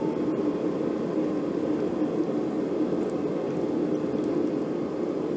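Quench oil boiling steadily around a hot forged steel blade held submerged in the quench tank: a continuous bubbling hiss as the blade is hardened.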